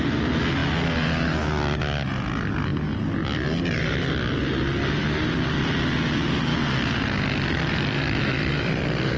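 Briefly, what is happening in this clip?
A pack of motocross dirt bikes at full throttle, many engines blending into one loud, steady buzz.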